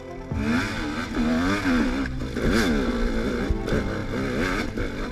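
Husqvarna enduro dirt bike engine revving up and down repeatedly from about half a second in as the throttle is worked over rough ground, with a few knocks from the bike.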